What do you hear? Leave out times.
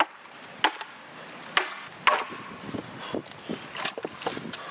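Wooden mallet striking the back of a froe's steel blade, driving it down into a log section to split it lengthwise.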